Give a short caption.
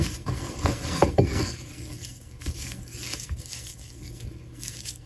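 Wooden spatula stirring and mashing cooked yellow split mung beans in a pot.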